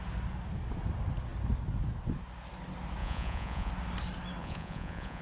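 Wind buffeting the microphone: a low, fluttering rumble that swells and eases.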